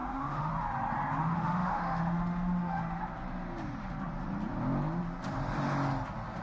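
Mercedes-AMG GT's V8 held at high revs while its rear tyres spin and squeal through donuts, the engine note wavering and dipping before climbing back about three and a half to four and a half seconds in.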